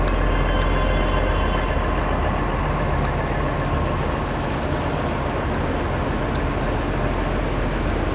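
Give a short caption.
City street traffic: a steady din of passing engines and tyres with a low rumble from buses and trucks.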